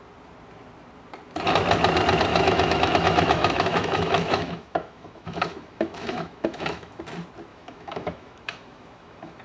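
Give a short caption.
Usha Janome Dream Stitch electric sewing machine stitching fabric in three runs of steady, fast needle strokes, with short pauses between them filled with small clicks and fabric handling.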